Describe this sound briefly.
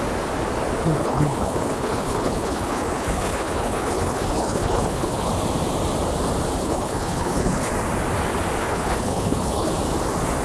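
Mountain stream cascading over boulders: a loud, steady rush of white water that does not let up.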